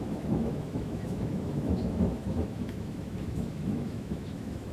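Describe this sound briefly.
Deep rolling thunder rumbling over steady rain, with scattered drops ticking.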